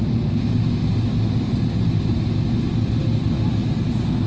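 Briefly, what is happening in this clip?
Steady low rush of cabin noise inside a Boeing 777-300ER airliner in flight: airflow over the fuselage mixed with the drone of its GE90 engines.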